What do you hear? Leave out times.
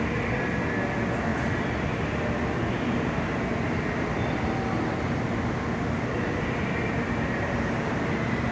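Steady hum and rushing noise of a 700 Series Rail Star shinkansen standing at a station platform with its systems running, the level unchanging throughout.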